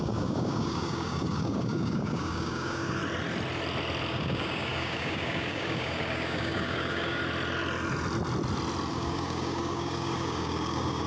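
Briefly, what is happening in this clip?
Tractor's diesel engine running steadily under load as it drags its tillage implement through a flooded rice field to puddle the soil, growing gradually louder as it approaches.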